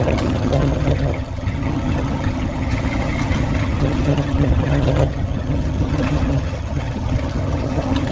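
Steady wind rumble on the camera microphone over the noise of wheels rolling fast on a dirt and gravel track, with a few light knocks.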